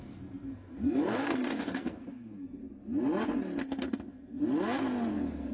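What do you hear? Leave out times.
Lamborghini Huracán LP610-4's 5.2-litre V10 breathing through an Fi Exhaust valvetronic cat-back, free-revved while parked.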